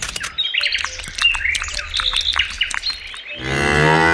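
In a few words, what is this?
cow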